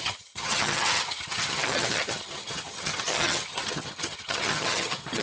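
Brown paper wrapping being torn and pulled off a cardboard box by hand: a run of irregular rustling, ripping bursts that dies down near the end.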